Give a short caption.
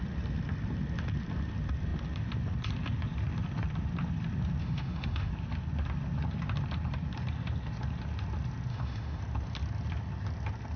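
Model train running slowly along the track.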